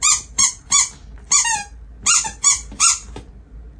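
Husky puppy whining: about seven short, high-pitched whimpers in quick succession, each dropping in pitch at its end, stopping a little over three seconds in.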